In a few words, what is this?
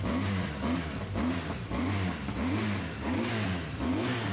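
motorcycle engine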